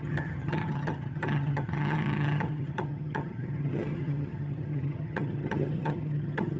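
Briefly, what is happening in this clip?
Butcher's cleaver chopping chicken on a wooden chopping block.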